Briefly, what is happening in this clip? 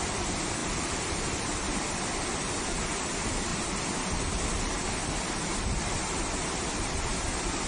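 A small waterfall close up, sheeting down a rock face into a pool: a loud, steady rush of falling water.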